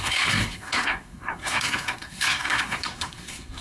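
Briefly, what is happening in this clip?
Sheets of paper rustling and shuffling as a stack is loaded into the plastic input tray of an HP LaserJet M1522nf printer.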